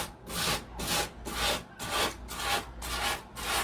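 A 120-grit sanding block rubbed in short, one-way strokes over the edge of a painted wooden tabletop, about two strokes a second, cutting the overhanging decoupage paper off cleanly at the edge.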